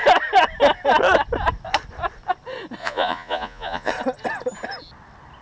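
Indistinct men's voices, with many sharp clicks and knocks among them.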